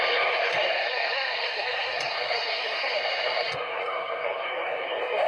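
Static hiss from a Realistic TRC-433 CB base station's speaker as it is stepped through the channels, with no station coming through. A short click comes with each channel step, three times about a second and a half apart, and the hiss changes after the last one.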